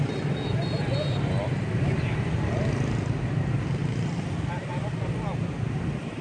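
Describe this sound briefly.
Steady street traffic, mostly motorbikes running past.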